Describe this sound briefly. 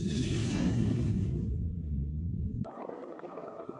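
Tien Chien II surface-to-air missile launching from a truck-mounted launcher: a sudden blast.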